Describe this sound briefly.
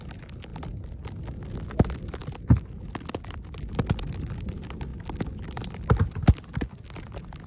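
Firewood rounds being tossed, thudding down one at a time.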